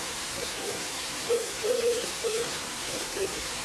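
A pigeon cooing faintly in a repeated phrase of several low, soft notes, one of them held longer, the phrase starting again about every three seconds.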